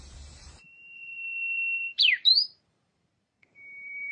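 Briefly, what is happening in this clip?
A songbird whistling, three phrases: each a long, steady high whistle that swells in loudness and ends in a quick up-and-down slurred flourish.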